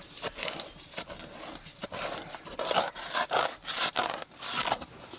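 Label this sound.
knife cutting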